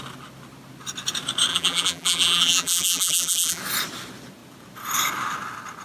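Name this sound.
marker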